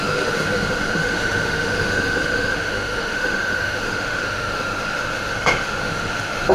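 Handheld electric mixer running steadily with a high motor whine, its beaters working through a cake batter of flour, sugar and eggs. A sharp click about five and a half seconds in, and the motor stops near the end.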